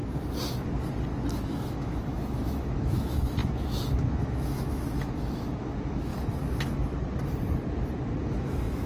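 Steady low rumble of distant city traffic, with a few soft knocks about three seconds in.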